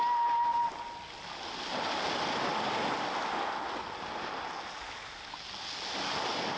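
Waves washing onto a shingle beach, with two surges of surf about four seconds apart. A held flute note ends about half a second in.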